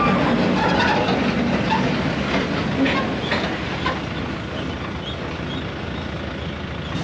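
Engine of a river vehicle ferry running with a steady low hum, with scattered metallic knocks and clatter in the first half.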